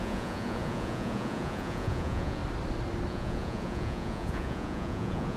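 Steady outdoor beach ambience: a low rumble of surf and wind on the microphone, with a single short thump about two seconds in.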